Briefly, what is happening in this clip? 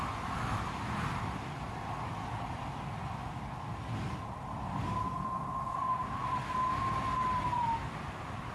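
Steady rumble of strong wind and heavy surf, with wind buffeting the microphone.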